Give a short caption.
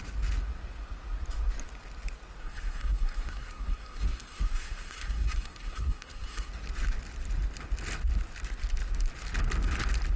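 Blizzard wind buffeting the camera microphone: a heavy, gusting rumble that never lets up.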